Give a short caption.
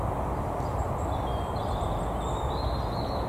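Steady outdoor background rumble.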